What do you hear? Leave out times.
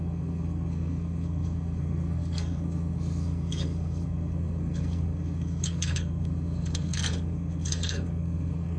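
Tractor engine idling steadily, with scattered short scrapes and rustles as tangled green plastic baler wrap is pulled out by hand from under a round baler jammed after a failed tie.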